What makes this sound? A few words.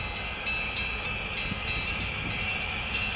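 train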